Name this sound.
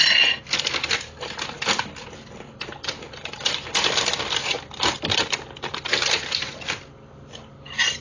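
cutlery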